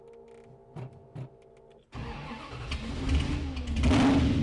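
1964 Dodge 330's 383 V8 firing up: a steady whine for about two seconds, then the engine catches suddenly and runs loud, with a brief rev about four seconds in.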